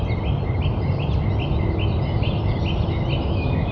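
A bird chirping in a rapid, even series of short notes, about three a second, over a steady outdoor background hiss.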